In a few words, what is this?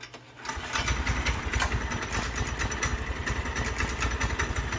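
small engine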